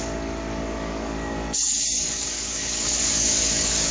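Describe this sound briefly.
Compressed-air spray gun hissing steadily as it sprays a top coat of finish onto kitchen cabinets.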